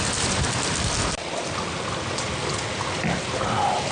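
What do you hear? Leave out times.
Rainwater running down a metal rain chain and splashing into a ceramic pot and onto wet mulch, with many sharp drips.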